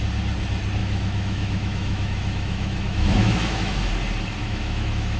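Toyota 3RZ-FE 2.7-litre four-cylinder engine idling, heard from inside the cab, just after it has been got running again on a new camshaft position sensor. It gives one brief rev a little under three and a half seconds in, then settles back to idle.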